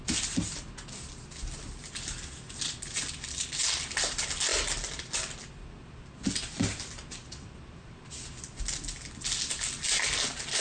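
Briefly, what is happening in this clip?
Foil trading-card pack wrappers being torn open and crinkled by hand, with the cards inside being handled. The sound comes as irregular sharp crackles and short tearing rustles.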